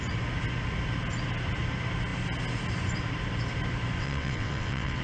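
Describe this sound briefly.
A steady mechanical hum: a constant low drone with a few fixed higher tones and no change in level. A few brief high chirps are heard over it.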